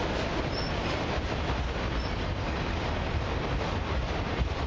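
Autorack and lumber flatcars of a long freight train rolling past close by, a steady rumble of steel wheels on the rails.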